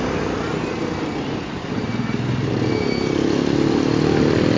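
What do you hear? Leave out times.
Street traffic.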